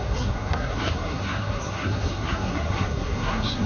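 An animal calling in a series of short, rising squeaky notes, several a second, over a steady low rumble.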